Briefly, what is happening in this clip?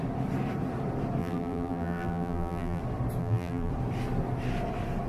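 Steady low hum of a supermarket's refrigerated coolers and ventilation.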